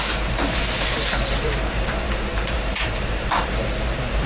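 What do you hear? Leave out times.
Cardboard shipping box being handled and worked open: irregular scraping and rustling of the cardboard.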